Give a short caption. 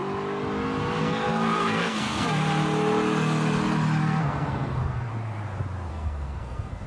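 Nissan B15 Sentra's QG18DE 1.8-litre four-cylinder, breathing through a MagnaFlow stainless exhaust with a gutted catalytic converter, accelerating past.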